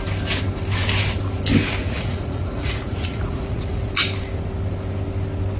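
Close-miked mouth sounds of a person chewing food with her mouth closed: soft smacks and small wet clicks, with one sharp click about four seconds in. A faint steady hum runs beneath.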